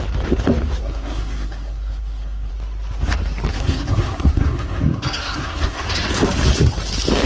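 Soft, irregular thuds and scuffing of feet in loose sand as a tiger runs past close by, with a sharp knock just under half a second in.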